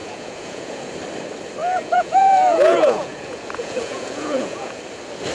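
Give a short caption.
Whitewater rapids rushing steadily around an inflatable raft.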